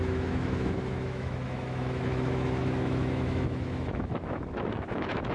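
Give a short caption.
Wood chipper engine running steadily.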